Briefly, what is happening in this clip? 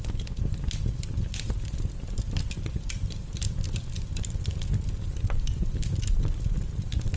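Wood fire crackling in a fireplace insert: irregular sharp pops and snaps over a low steady rumble.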